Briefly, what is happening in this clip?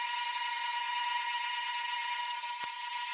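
12-inch Atlas lathe drilling a 5/16-inch hole into a spinning mild steel workpiece, giving a steady high-pitched whine.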